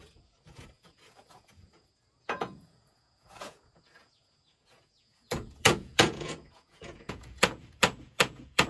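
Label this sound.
hammer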